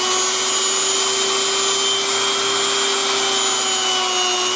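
Dremel rotary tool running steadily at high speed with a small polishing bit pressed against a stainless-steel Ruger GP100 revolver part: an even, high whine with a hiss of the bit on the metal. It begins to wind down right at the end.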